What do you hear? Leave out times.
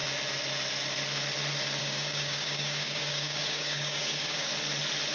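Chinese 7x12 mini-lathe running at about 600 rpm, its brushed motor and gears giving a steady whine and hum, while a hand-fed high-speed-steel tool turns down an acetal (Delrin) workpiece.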